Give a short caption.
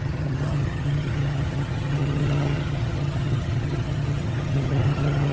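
Honda Recon 250 ATV's air-cooled single-cylinder four-stroke engine running steadily under way on a dirt trail, with a steady low drone and the rush of wind and tyres.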